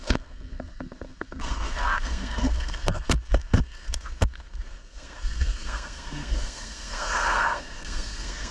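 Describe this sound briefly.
Surf washing in, with scattered sharp taps on the microphone.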